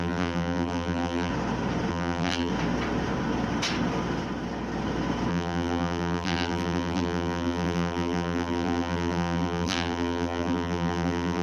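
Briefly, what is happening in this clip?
An engine running steadily at idle, with a handful of sharp metal clanks as the Ferris wheel's steel sweeps are handled.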